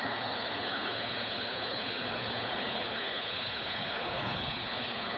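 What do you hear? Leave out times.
Boeing 757-300's twin turbofan engines at taxi power: a steady jet rumble and hiss with a thin high whine running through it.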